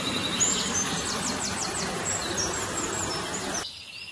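Running stream water and a small waterfall, heard as a steady rush, with high bird chirps and quick falling calls over it. The water sound cuts off suddenly about three and a half seconds in, leaving only faint chirps.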